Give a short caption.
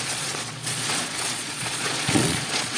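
Thin plastic mailer bag being opened by hand, rustling and crinkling irregularly as a clear plastic inner bag is pulled out of it.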